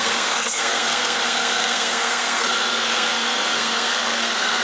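Small boat's motor running steadily and loudly at close range, an even mechanical sound with a high whine over it. A short high chirp sounds just under half a second in.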